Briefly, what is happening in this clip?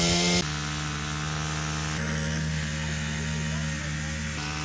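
Chainsaw running at high throttle while cutting a log, a steady engine drone at an even pitch.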